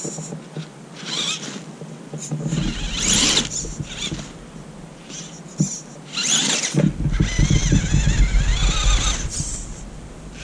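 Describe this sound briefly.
Axial UTB18 Capra mini crawler's electric motor and gear drivetrain whining in repeated bursts of throttle, running on a 3S battery, its pitch rising and falling as it revs, with tyres churning through snow.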